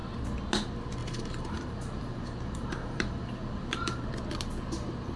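One sharp click about half a second in, then a few fainter clicks and taps: small camera parts being handled and set down on a cutting mat. A low steady hum runs underneath.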